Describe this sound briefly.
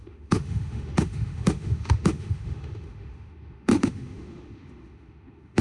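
Aerial firework shells bursting: about nine sharp bangs.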